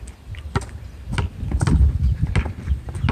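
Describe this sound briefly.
A basketball bouncing on an asphalt court: irregular thuds throughout.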